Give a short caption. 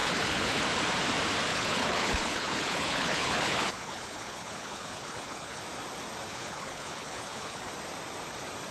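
Steady rush of running water.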